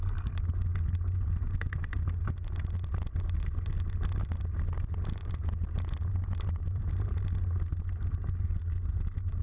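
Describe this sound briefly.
Riding noise picked up by a bike-mounted camera on a rough dirt trail: a steady loud low rumble with frequent knocks and rattles as the bike goes over the ground.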